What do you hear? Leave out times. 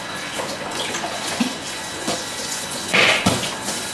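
Pots, dishes and cutlery clinking and knocking in scattered, separate strikes.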